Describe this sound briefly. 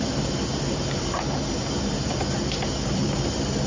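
Steady outdoor ambience with a few light clicks and knocks as power cables are plugged into a power strip and a computer monitor is handled.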